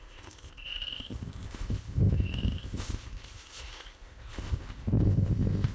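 Three short, rising, high-pitched trilled calls from a small animal, about a second and a half apart. Gusts of wind buffet the microphone with a low rumble, loudest in the middle and near the end.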